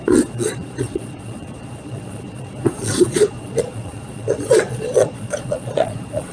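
A V-cut knife cutting a decorative zigzag around the top of a bell pepper: short, faint crunches as the blade is pushed through the pepper's crisp flesh, coming in small clusters with pauses between.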